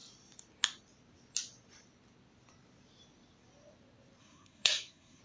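Hands working a girl's braided hair, with a few sharp snaps: a quick cluster at the start, two stronger ones about a second and just under one and a half seconds in, and the loudest about four and a half seconds in.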